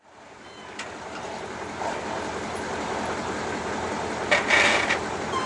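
Engine of a heavily log-loaded Ural timber truck running steadily under load as it drives through snow. The sound fades in at the start and rises in a louder rush about four and a half seconds in.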